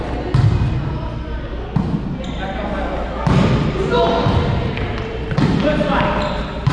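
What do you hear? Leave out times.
Indoor volleyball rally.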